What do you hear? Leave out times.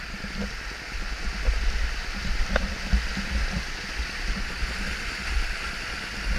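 Steady rush of a creek and a distant waterfall.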